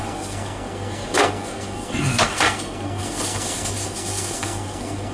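An under-counter cabinet door knocks once, then twice more in quick succession a second later, over a steady low hum.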